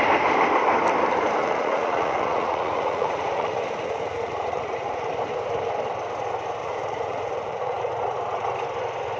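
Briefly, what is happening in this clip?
Freight train of flat wagons loaded with concrete sleepers rolling along the track, its wheels running on the rails in a continuous noise.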